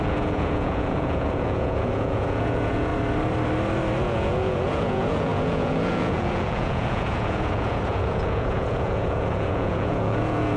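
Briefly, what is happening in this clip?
Dirt late model race car V8 engines running at race pace around a dirt oval. The engine note rises and falls over and over, climbing on the straights and dropping into the turns.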